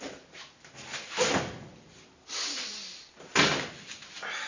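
A loose car seat used as a makeshift chair being shifted and sat on: a string of knocks and bumps with short scrapes. The loudest thump comes about three and a half seconds in.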